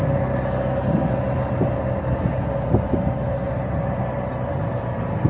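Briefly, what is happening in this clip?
Engines running across several shots.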